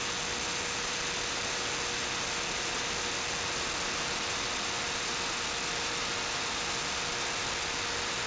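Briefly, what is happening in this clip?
ALIGN T-Rex 500 DFC electric RC helicopter in flight, heard from its own onboard camera: a steady whine from the motor and drive gears at a few fixed pitches, over a loud hiss of rotor wash and wind.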